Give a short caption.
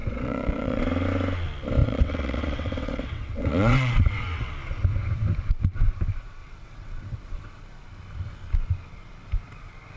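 Motocross bike engine heard from the rider's helmet camera, running at low revs as the bike rolls slowly.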